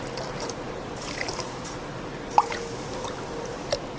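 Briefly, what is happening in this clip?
Thick liquid clay slip pouring and dripping from a jug into a plastic bucket, with scattered small splashes and drips over a faint steady hum.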